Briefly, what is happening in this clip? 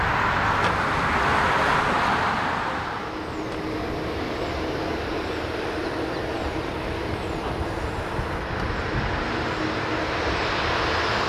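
Boeing 787-9 airliner's jet engines running at taxi power, a steady whine and rumble that grows gradually louder as the jet lines up on the runway.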